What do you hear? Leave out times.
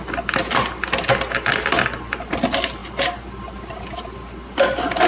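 Plastic clicks and knocks as the food processor's lid is fitted onto the bowl.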